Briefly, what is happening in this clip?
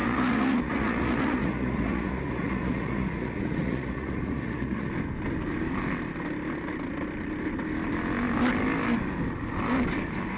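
Off-road vehicle engine running hard, its pitch rising and falling again and again as it revs through the gears over a dirt track, with heavy wind rush on the onboard microphone.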